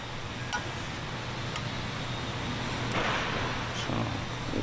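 Two light metallic clicks as small valve parts are set into a bare engine cylinder head, over a steady low workshop hum. A short rustle follows about three seconds in.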